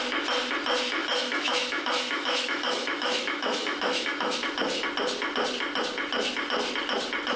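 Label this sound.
rattle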